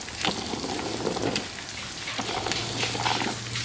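Hot pizza-dough skulls with melted cheese and oil sizzling and crackling in a metal baking pan fresh from the oven, with many small pops.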